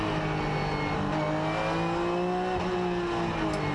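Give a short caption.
Rally car engine heard from inside the cockpit at speed, revs rising and dropping with gear changes, with a faint high whine that follows the engine note.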